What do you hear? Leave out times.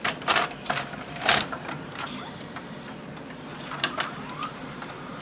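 Samsung SV-650B VHS VCR taking in a cassette: a quick run of plastic-and-metal clicks and clunks as the tape is pushed in and the loading carriage draws it down.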